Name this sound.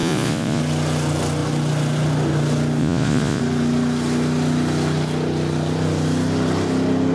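truck engine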